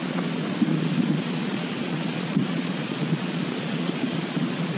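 Insects chirping in a steady rhythm, about two high chirps a second, over a low steady noise, with a couple of soft knocks.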